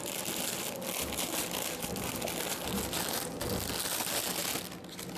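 Clear plastic wrapping crinkling and crackling as it is handled and pulled off a plastic cooking oil dispenser bottle, easing off near the end.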